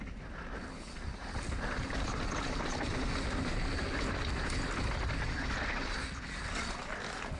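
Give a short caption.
Rocky Mountain Altitude full-suspension mountain bike riding fast down dirt singletrack: knobby tyres running over packed dirt, with chain and frame rattling and clicking over the bumps. Wind rumbles on the microphone.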